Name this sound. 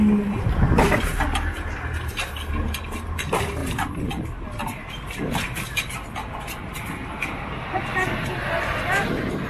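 level crossing barrier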